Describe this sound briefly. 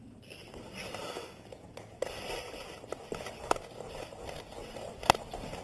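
Rustling and rubbing on a dog-mounted action camera.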